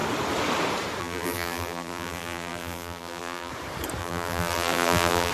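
Gulf of Mexico surf washing onto the beach, swelling about half a second in and again more strongly near the end, with wind rumbling on the microphone.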